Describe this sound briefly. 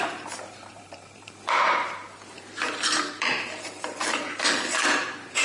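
Handling noise of a Dirt Devil DD7014 Popster vacuum cleaner's plastic floor nozzle and attachments on a tile floor: irregular knocks, clatters and scrapes, four louder ones with smaller clicks between.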